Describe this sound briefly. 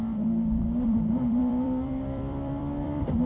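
Honda S2000's 2-litre four-cylinder engine heard from inside the cockpit, running hard under race acceleration. Its pitch climbs through each gear and falls sharply at every upshift.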